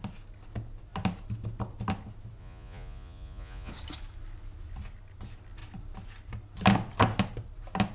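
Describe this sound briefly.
Zucchini slices being turned in flour by hand in a plastic bowl: scattered soft taps and rustles.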